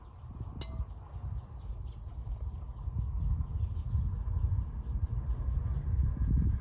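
High, even insect chirping, about five chirps a second, over a low rumbling noise that is the loudest thing throughout. A single sharp click about half a second in.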